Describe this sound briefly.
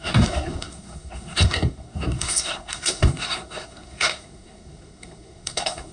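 A handful of sharp, separate clicks and taps from handling the RC transmitter, its wheel and trim being worked to check the steering centre.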